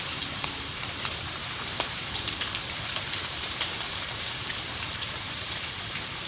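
Steady rain falling, with single drops ticking sharply now and then.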